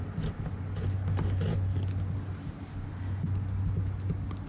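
Knife point scraping and cutting through a thin sheet, with a few short sharp clicks and rustles as the sheet is handled, over a steady low hum.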